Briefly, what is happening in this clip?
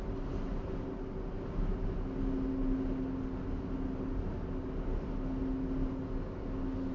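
Steady rumble of road and engine noise inside a moving truck's cab at motorway speed, with a steady droning hum.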